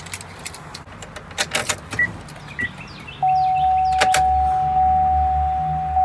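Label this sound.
car ignition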